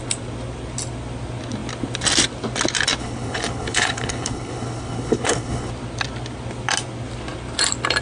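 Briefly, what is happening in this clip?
Plastic Lego bricks clicking and clattering as hands pick through and fit loose pieces: irregular sharp clicks.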